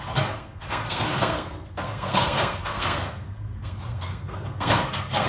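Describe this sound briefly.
Irregular scraping, rustling and clattering of tools and parts being handled in a workshop, over a faint low steady hum.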